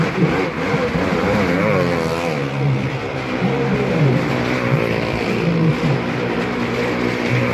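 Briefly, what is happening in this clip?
Engines of stunt vehicles riding round the wall of a well-of-death (maut ka kuan) drum, running hard and continuously, their pitch rising and falling over and over as they circle.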